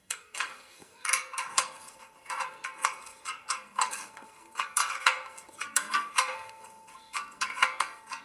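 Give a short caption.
Two steel spanners, 10-12 mm, clinking on the silencer's mounting nut and bolt as the nut is worked loose: a string of light metallic clicks and knocks.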